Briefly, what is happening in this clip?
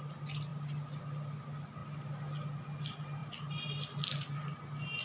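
Wet chewing, lip-smacking and small mouth clicks of a person eating rice and fried snacks by hand, irregular throughout, over a steady low hum.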